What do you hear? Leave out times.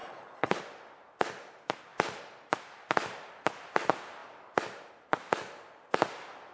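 Jorge Eden crossette battery firing.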